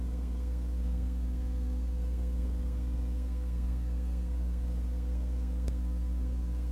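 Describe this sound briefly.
Steady electrical buzz over hiss: a low hum with a ladder of fainter, higher fixed tones. It is transfer noise on the track of a silent 8mm home movie, with no sound from the scene itself.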